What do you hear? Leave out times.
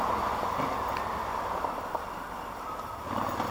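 A vehicle driving on a rough unpaved road: the engine runs low and steady under noise from the tyres on the loose surface, swelling and easing at times, with occasional light knocks.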